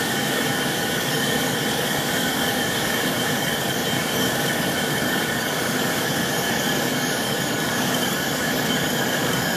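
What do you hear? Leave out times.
Steady cabin noise of an Embraer ERJ-145 jet in its climb after takeoff. A constant rush of air mixes with the hum and several steady whines of its two rear-mounted Rolls-Royce AE 3007 turbofans.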